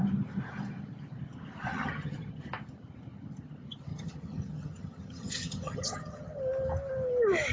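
A dog in the car whines once, a long held whine starting about five and a half seconds in that drops in pitch at its end, over the low rumble of the car driving.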